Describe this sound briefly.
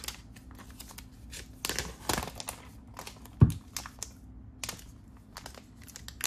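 Crinkling and peeling of thin backing liner as self-adhesive feet are taken off their sheet and stuck to the underside of a UniFi Gateway Max, with its plastic case handled in the hands.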